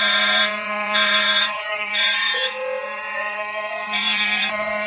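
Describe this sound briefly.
Fire alarm notification appliances sounding in alarm, set off by a tripped Silent Knight SK-Photo-W photoelectric smoke detector.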